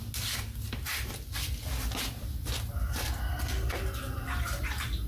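Scattered light clicks and knocks, a few in each second, over a low steady rumble.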